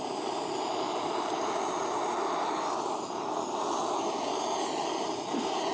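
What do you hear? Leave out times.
Butane cartridge gas torch burner hissing steadily and loudly while heating a cast-iron Dutch oven.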